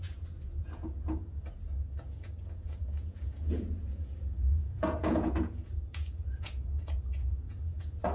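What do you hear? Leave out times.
Knife and hands working on a hanging goat carcass: many small clicks and knocks.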